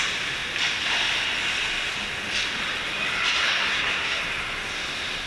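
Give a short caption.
Ice hockey skates scraping on the ice, with sticks and puck clacking.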